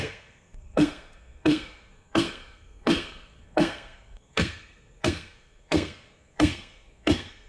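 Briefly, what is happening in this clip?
A wooden mallet striking again and again, driving an offset wooden peg down through a drawbored sill joint to pull the tenon tight.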